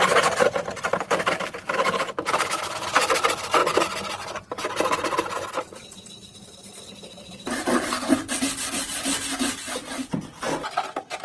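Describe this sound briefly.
A hand scraper scraping caked dirt off the cabinet of an old Sony Trinitron TV in quick, rasping strokes. The scraping stops abruptly several times and starts again.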